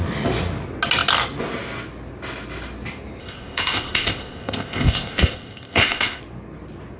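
Clicks and clatters of small hard makeup items being handled and set down on a tabletop, in four short clusters about one, three and a half, five and six seconds in.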